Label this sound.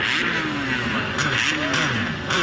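racing motorcycle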